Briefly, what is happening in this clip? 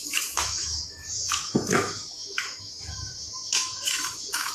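Close eating sounds of a meal eaten by hand: scattered sharp clicks and smacks of fingers, food and plate.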